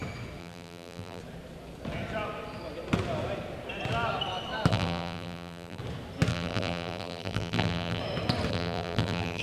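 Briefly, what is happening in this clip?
Basketball game on a hardwood gym court: a ball bouncing, amid players' and spectators' voices around the hall.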